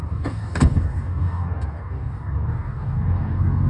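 Steady low rumble inside an SUV's cabin, with two sharp knocks, the second louder, both within the first second.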